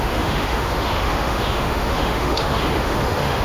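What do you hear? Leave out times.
Outdoor waterside ambience: a steady background hiss with many short, high, downward-sweeping chirps from birds or insects repeating throughout.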